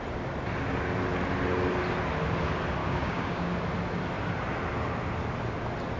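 Steady outdoor ambience: a low, continuous rumble of distant traffic with a faint hum.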